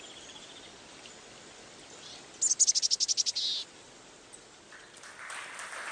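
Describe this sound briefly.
Bird calls.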